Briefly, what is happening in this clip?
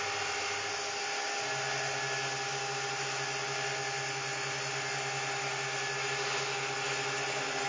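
CNC stone-engraving machine's water-cooled spindle running steadily as its bit carves letters into a stone slab: a steady whine over the hiss of cutting and coolant, with a lower hum that comes and goes.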